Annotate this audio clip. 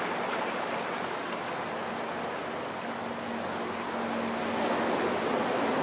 Ocean waves washing up on a Rocky California beach.